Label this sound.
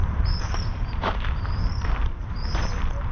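street ambience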